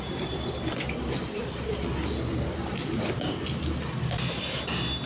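Chewing and soft wet mouth sounds of a person eating with her fingers, with two sharp clicks, one about three seconds in and a louder one about four and a half seconds in.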